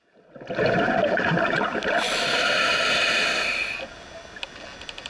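Scuba diver breathing through a regulator underwater: about half a second in, a loud rush of exhaled bubbles, then the steady hiss of an inhalation, which ends near the middle and leaves faint bubbling and light ticks.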